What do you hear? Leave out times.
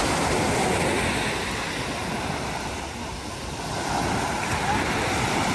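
Sea surf breaking on the beach.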